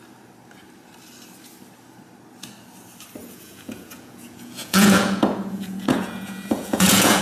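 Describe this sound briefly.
Stainless steel lever-action French fry cutter being worked.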